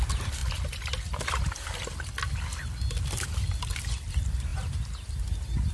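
Hands squishing and turning raw chicken pieces in a steel pot of water as the meat is washed, with wet squelches and a few sharp clicks of meat against the metal, over a low steady rumble.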